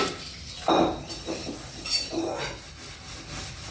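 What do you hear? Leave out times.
A steel spoon scraping and clinking against a non-stick kadai (deep frying pan), in irregular strokes with short pauses between them.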